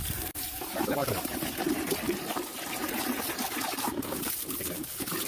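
Water from a solar pool heater's garden-hose outlet pouring steadily in a thin stream into a plastic bucket.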